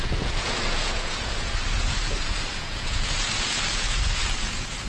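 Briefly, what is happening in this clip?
Falcon 9 first stage's single Merlin 1D engine firing its landing burn, slowing the booster for touchdown.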